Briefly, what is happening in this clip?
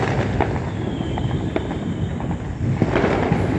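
Fireworks going off: many irregular pops and bangs over a continuous low rumble.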